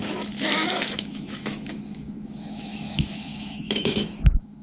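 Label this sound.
pincers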